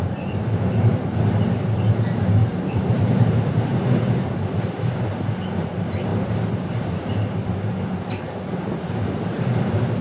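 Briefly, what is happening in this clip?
Steady low rumble of a ferry under way, heard from on board: the deep drone of the ship's machinery and its passage through the water, with a few faint ticks scattered through it.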